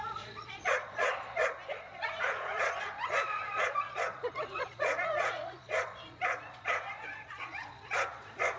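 A group of Siberian huskies in harness barking, yipping and whining in a dense, nonstop chorus of short high calls. This is the excited clamour of sled dogs waiting to pull at the start of a run.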